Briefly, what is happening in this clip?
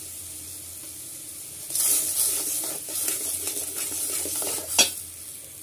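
Ground spices and onions sizzling steadily in hot oil in a metal pot.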